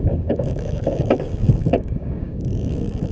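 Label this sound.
fishing reel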